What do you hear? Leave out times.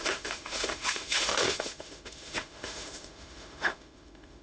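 A yellow padded mailer being torn open by hand: paper tearing and crinkling, with scattered sharp clicks and a couple of dull thuds as the package and the box inside are handled.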